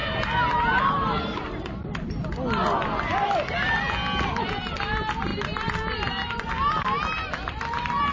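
Spectators and players cheering and shouting together after a softball hit, many overlapping voices rising and falling, with scattered sharp claps or clicks.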